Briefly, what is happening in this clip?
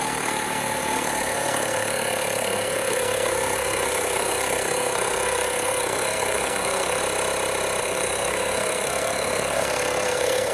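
Kensun plug-in portable air compressor running steadily as it pumps air into a water heater expansion tank's air chamber toward a preset 82 psi.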